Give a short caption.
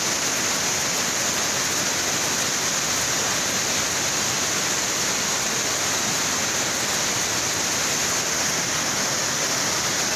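River in flood pouring through a weir's floodgate: muddy water rushing and churning in a loud, steady rush at extreme, flood-alert flow.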